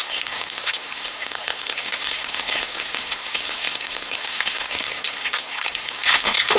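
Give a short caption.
Plastic flush-mount wall box and its stiff wires being pushed and worked into a wall opening.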